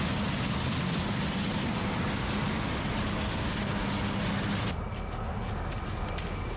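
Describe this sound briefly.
John Deere combine harvesting standing corn close by.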